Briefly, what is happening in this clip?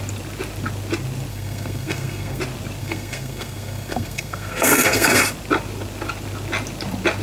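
A person eating spicy hot pot with glass noodles, heard close: soft chewing and small mouth and chopstick clicks, with three louder slurps spread through. A low steady hum runs underneath.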